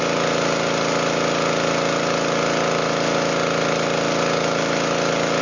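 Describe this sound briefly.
Petrol-engine-driven high-pressure breathing-air compressor (H5.5AK150) running steadily, filling a scuba cylinder; an even engine-and-pump drone with no change in pace.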